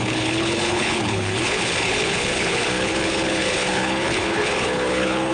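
Drag racing car's engine at full power, starting abruptly. Its pitch dips briefly about a second in, then climbs slowly.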